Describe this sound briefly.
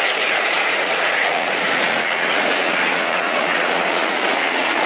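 Airbus A380 airliner's four jet engines on landing approach.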